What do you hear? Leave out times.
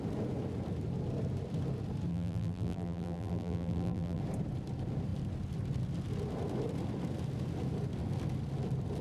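Heavy rain drumming steadily on a moving car's roof and windscreen, heard from inside the cabin, over the car's low road noise.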